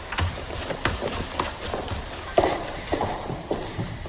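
Horse hooves clip-clopping: several separate, unevenly spaced hoof strikes.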